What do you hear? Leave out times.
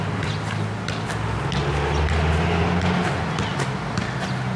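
Size-one soccer ball being juggled on the foot.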